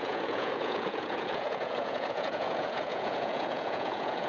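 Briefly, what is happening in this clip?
Plastic toy dump trucks rolling in a long convoy over gravel, their wheels giving a steady, loud rattling rumble.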